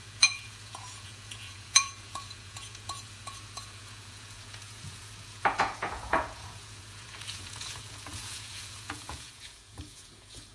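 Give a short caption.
Flaked fish frying with onions and green chillies in a metal pan, sizzling as it is stirred.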